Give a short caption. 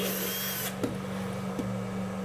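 Cooling fan of a 10-FET electric fish-shocker running with a steady hum; the fan spins but the unit gives no electrical output.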